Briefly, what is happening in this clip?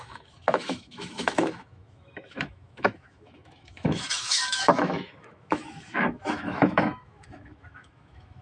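A metal straightedge and tape measure are handled on a plywood sheet, giving knocks and scrapes.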